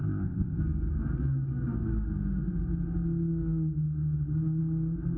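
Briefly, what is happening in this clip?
Race car's engine heard from inside its stripped cabin, running hard at high revs.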